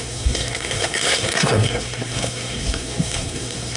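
Crinkling and crackling of snack packaging being handled and opened, loudest in a short run of sharp crackles about one and a half seconds in, then a few faint rustles.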